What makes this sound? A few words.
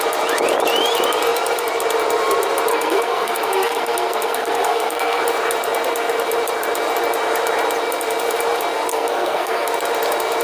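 garden shears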